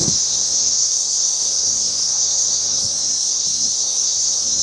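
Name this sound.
cicada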